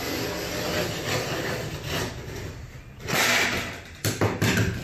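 A box-cutter blade scraping along the caulked joint of the bottom wooden trim on a plywood wall. About three seconds in there is one loud, sharp crack, followed by a few lighter knocks as the trim strip breaks loose.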